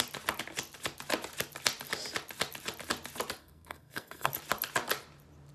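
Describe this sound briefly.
A deck of tarot cards being shuffled by hand in an overhand shuffle: quick runs of cards slapping and clicking against each other.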